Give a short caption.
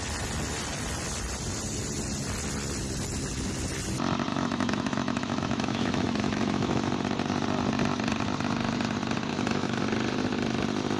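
Small motorbike-type engine of a motorized kick scooter running as it is ridden, with wind rushing on the microphone.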